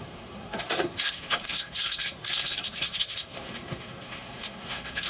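Quick runs of short, scratchy rubbing strokes from hands working on plastic PVC pipe: a dense run in the first half and another near the end.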